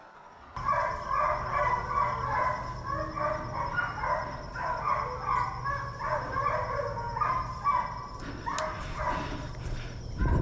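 Pack of deer hounds baying on a running trail, many overlapping drawn-out voices, starting about half a second in. A loud low rumble near the end.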